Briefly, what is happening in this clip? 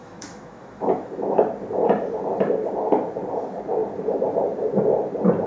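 Fetal heartbeat played through an ultrasound machine's Doppler audio.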